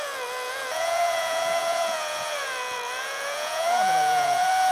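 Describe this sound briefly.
Electric fishing reel motor whining as it winds in line under load.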